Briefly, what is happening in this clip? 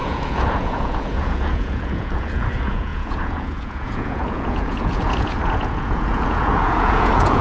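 Wind rumbling on the microphone of a camera riding along a road, with tyre and road noise.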